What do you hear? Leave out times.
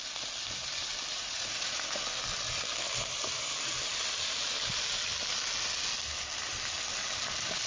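Raw chicken pieces sizzling as they go into hot fried masala in a metal pot over a wood fire.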